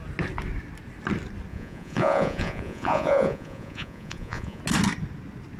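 Scattered sharp knocks of an honour guard's drill on a stone pavement, boots and rifle butts striking, with one loud stamp about four and a half seconds in. Brief voices are heard in the middle.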